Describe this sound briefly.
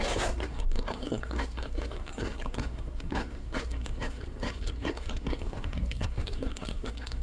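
Close-miked eating: steady chewing with many small wet mouth clicks as cream-sauced linguine is eaten.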